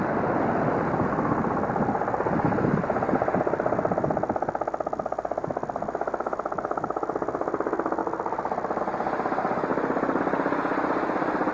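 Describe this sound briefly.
A steady engine drone that holds at an even level throughout.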